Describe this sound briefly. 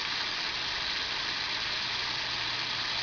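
Steady background hiss with a faint low hum, the noise floor of a home recording.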